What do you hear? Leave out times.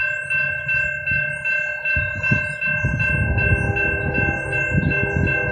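Railroad grade crossing bell ringing rapidly and steadily, warning of an approaching train.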